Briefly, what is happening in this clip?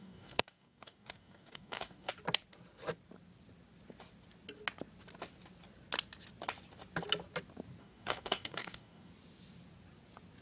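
Scattered light clicks, taps and rustles of small objects being handled.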